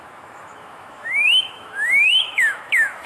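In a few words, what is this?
northern cardinal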